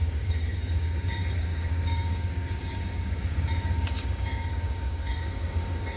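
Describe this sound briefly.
Amtrak GE P42DC Genesis diesel locomotives rolling slowly past as the train pulls out, a steady low engine rumble with a light regular clicking over it.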